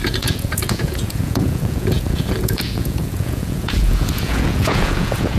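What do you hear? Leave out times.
Water poured from a plastic bottle into a small stainless steel campfire kettle.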